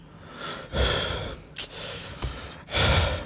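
A person breathing out heavily, three sighing breaths in a row, with two short light clicks between them.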